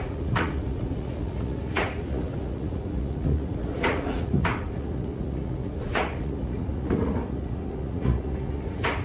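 A series of sharp, irregularly spaced knocks, about eight hard strikes, over a steady background hum.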